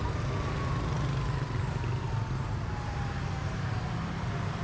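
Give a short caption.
Motorcade escort sirens approaching over steady motorbike traffic.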